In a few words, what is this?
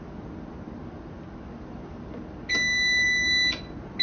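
air fryer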